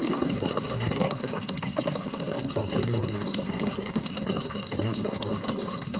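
Water streaming from a Whirlpool refrigerator's door dispenser into a plastic bottle, flushing the newly installed water filter, with a steady low hum beneath.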